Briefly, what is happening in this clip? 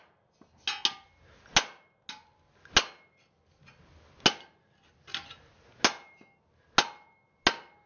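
Forged spring-steel tomahawk chopping again and again into a steel sheet on a wooden stump.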